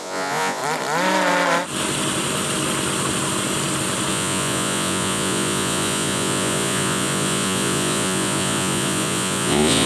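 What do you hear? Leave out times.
Husqvarna 542RBS 42cc two-stroke backpack brush cutter with nylon line.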